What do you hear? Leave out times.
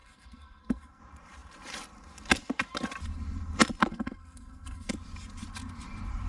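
A hatchet splitting kindling on a log chopping block: a string of sharp wooden knocks and cracks, about ten strikes.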